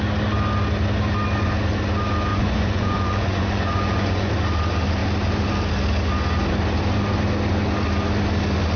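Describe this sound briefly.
Diesel engines of heavy earthmoving machinery, dump trucks and a bulldozer, running steadily.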